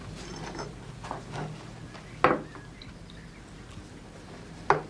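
Breakfast-table sounds of knife and china: light scraping and small clinks, then two sharp clinks, one about two and a half seconds in and one near the end.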